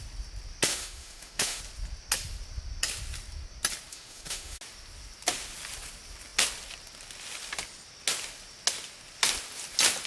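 A tool striking wood over and over, about a dozen sharp chopping knocks at an uneven pace of roughly one a second. A low rumble sits under the first half and stops about halfway through.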